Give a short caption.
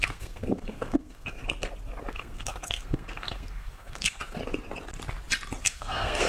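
Close-miked eating: a woman biting and chewing braised soft-shelled turtle, a steady run of quick clicks and smacks from her mouth.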